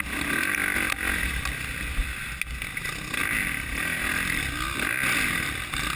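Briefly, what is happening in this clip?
Dirt bike engine running under load, its pitch rising and falling as the throttle is worked, with knocks and clatter from the rough ground.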